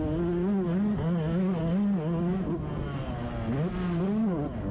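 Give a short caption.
Motocross dirt bike engine heard close up, loud, its pitch repeatedly rising and dropping as the rider opens the throttle, shifts and backs off around the track.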